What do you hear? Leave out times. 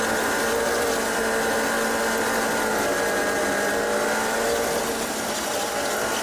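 City bus's diesel engine and drivetrain heard from inside the cabin, its pitch rising and falling several times as the bus accelerates and eases off, over steady road noise from tyres on a wet road.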